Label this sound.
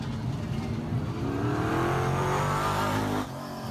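race car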